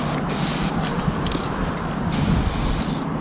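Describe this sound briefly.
Aerosol spray paint can hissing in short bursts that stop and start several times, over a steady low rumble.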